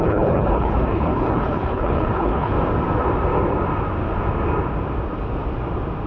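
Airport ground noise: a steady rumble of jet aircraft and service vehicles with a faint high whine, fading out slowly.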